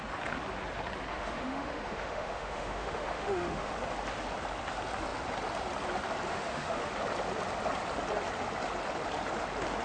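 Stream water rushing steadily, swelling slightly louder over the few seconds.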